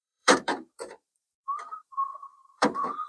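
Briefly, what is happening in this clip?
Sheet-metal repair patch clattering and scraping as it is handled and offered up against the car's rear body panel, with a few sharp knocks.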